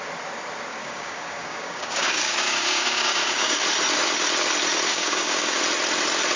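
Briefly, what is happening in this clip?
Steady hiss.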